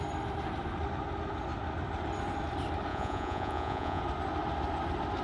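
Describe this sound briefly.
TGM6A diesel-hydraulic shunting locomotive working as it hauls loaded freight wagons, its engine whine over the low rumble of wheels on rail, growing louder as it approaches.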